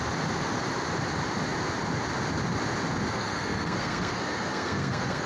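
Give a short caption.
Muddy floodwater rushing steadily across open ground, with wind buffeting the microphone now and then.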